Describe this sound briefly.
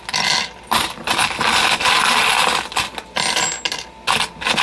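Small metal charms clinking and jingling as hands rummage through a wooden box full of them, in repeated bursts with short pauses.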